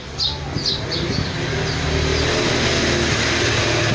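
A motor vehicle going past, growing louder over the last few seconds, with a few short bird chirps about half a second to a second in.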